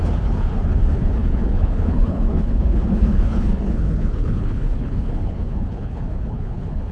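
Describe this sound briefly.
Street traffic: a motor vehicle running close by.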